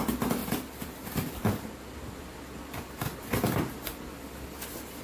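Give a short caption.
Cardboard shipping box being handled and worked at by hand.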